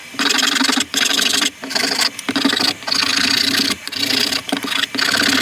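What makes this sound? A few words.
file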